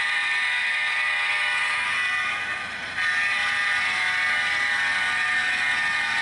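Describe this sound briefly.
HO-scale model diesel locomotive running, its sound decoder playing a steady diesel engine sound through a small onboard speaker.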